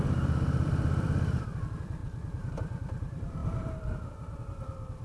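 Motorcycle engine running under way with wind rush. About a second and a half in the throttle closes and the engine falls to a quieter, evenly pulsing note as the bike slows for a stop sign.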